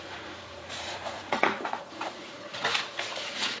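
Hands handling paper while peeling adhesive target dot stickers and pressing them onto a paper sheet over cardboard: soft rustling with a few short scrapes and taps.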